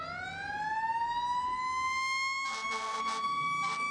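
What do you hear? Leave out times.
Fire engine siren wailing: its pitch slides slowly down, sweeps back up fast, holds high.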